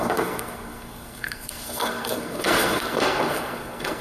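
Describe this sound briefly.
Plantation shutters being closed by hand: about a dozen sharp clacks and knocks at irregular intervals as the louvers tilt shut and the panels close, each ringing briefly in the room.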